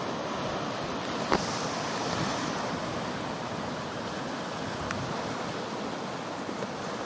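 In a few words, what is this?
ocean surf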